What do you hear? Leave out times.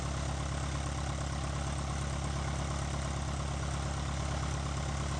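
Piper PA-28 Cherokee Warrior's four-cylinder piston engine idling steadily at ground idle, a constant low hum with no change in engine speed.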